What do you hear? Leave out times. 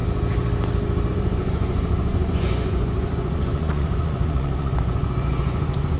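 Engine of an antique car idling steadily, with a low, even drone.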